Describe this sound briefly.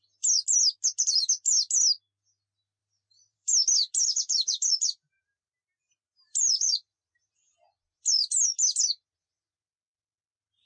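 Pleci dakun white-eye singing, a string of quick, high-pitched twittering phrases.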